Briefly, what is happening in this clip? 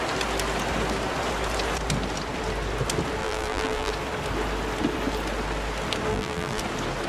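Steady rain noise with scattered sharp droplet ticks, over a faint held low tone.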